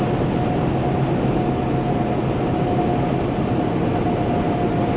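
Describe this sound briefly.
Cab interior of a 2016 Kenworth T680 semi truck cruising at highway speed: the steady drone of its PACCAR MX-13 diesel engine and road noise, with a thin steady whine over it.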